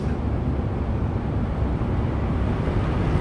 Next to the railroad track, Cicada and Traffic sound, The train runs through
Zoom H2n MS+XY
Taoyuan City, Taiwan, 27 July 2017, 09:46